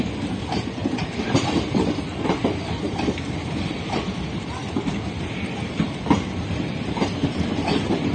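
Passenger coaches of an express train rolling past, a steady rumble with irregular clicking as the wheels cross rail joints and points.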